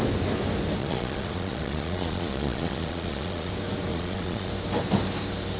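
Running noise of a local train heard from inside the car: a steady rumble of wheels on rail with a low hum, and a single short knock about four and a half seconds in.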